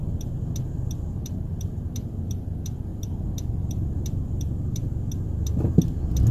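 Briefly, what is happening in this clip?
Car cabin road-and-engine rumble with a steady, even ticking of the turn-signal indicator.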